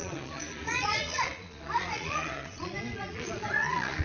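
Children's voices calling and shouting to each other as they play in an open park, higher-pitched and quieter than a close voice.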